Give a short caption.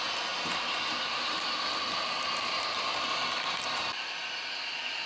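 H0-scale Roco model of the TEE Edelweiss RAm diesel railcar running on track, its ESU sound decoder playing diesel engine sound through the model's small speaker over the rolling noise.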